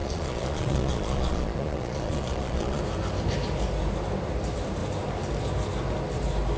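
Manual toothbrush scrubbing teeth, with repeated short scratchy strokes, over a steady low rumble.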